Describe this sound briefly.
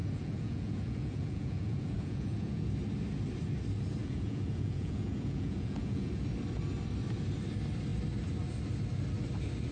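Steady low drone inside the passenger cabin of a Ryanair Boeing 737 descending on approach: jet engine and airflow noise.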